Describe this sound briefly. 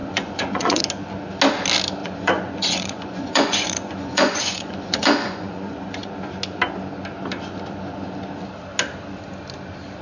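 Hand ratchet with a 5/16 socket clicking in short irregular runs as it works a radiator bracket bolt loose.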